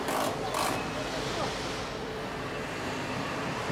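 Steady noise of a busy factory assembly hall, with two short, sharp hisses within the first second.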